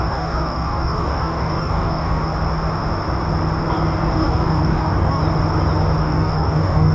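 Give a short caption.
Insects buzzing steadily at one high pitch, over a rushing outdoor background.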